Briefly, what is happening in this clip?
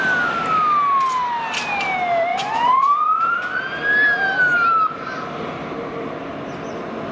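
A fire engine's siren wails in slow rising and falling sweeps.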